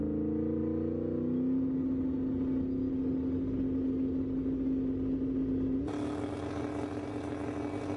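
Turbocharged 5.0 Coyote V8 of a 1700 hp Mustang GT held at steady revs on the drag-strip starting line, heard inside the cabin. The engine note climbs a little in the first second or two and then holds. About six seconds in, the sound switches to an outside recording of the same engine, still holding steady revs.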